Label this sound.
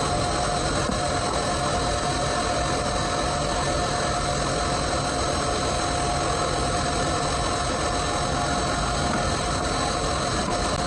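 juicer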